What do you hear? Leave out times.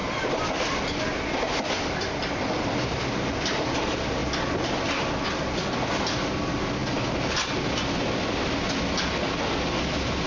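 Electric commuter train running along the line, heard from inside the passenger car: a steady rumble of wheels on rail, with scattered sharp clicks as the wheels pass rail joints.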